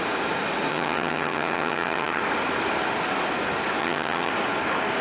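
Steady noise of airliner jet engines: an even rush with faint, thin whining tones above it, unchanging in level.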